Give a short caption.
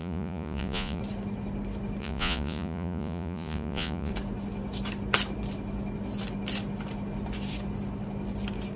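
Tarot cards being shuffled and handled by hand.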